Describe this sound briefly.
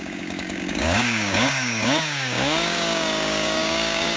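Husqvarna 372XP two-stroke chainsaw ripping a rambutan log lengthwise.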